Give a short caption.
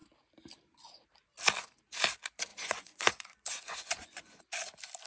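Someone chewing soft, blender-crushed ice close to the microphone. A few faint clicks come first.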